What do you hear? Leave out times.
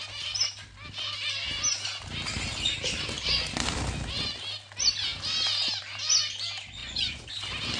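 A flock of caged zebra finches calling: many short, nasal, pitched calls overlapping.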